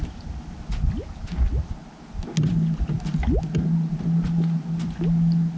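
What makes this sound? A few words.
trolling motor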